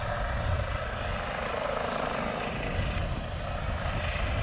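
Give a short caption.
RAF training helicopter flying past, a steady rotor and engine noise with a flickering low-pitched chop.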